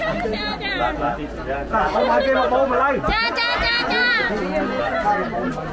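Speech only: several people talking at once, a crowd's chatter.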